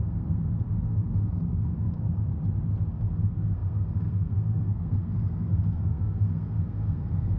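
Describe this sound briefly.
A car being driven, heard from inside the cabin: a steady low rumble of engine and road noise.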